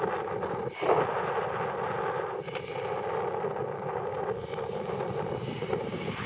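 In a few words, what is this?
jet engine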